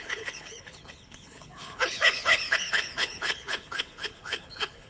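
A person laughing in a long run of quick, repeated ha-ha pulses. The laugh grows stronger about two seconds in and keeps going until it cuts off abruptly.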